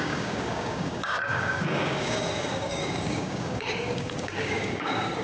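A handful of sharp clicks and light clinks: the Thermomix lid being lifted off and small glass bowls knocking against the mixing bowl as ingredients are tipped in.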